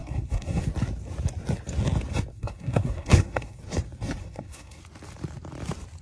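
Rubber propane hose being pushed through a canvas tent's port, with rustling canvas and irregular knocks and scrapes of the handling; the loudest knock comes about three seconds in.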